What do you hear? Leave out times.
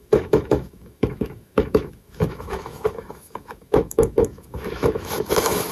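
Small plastic toy pieces being handled.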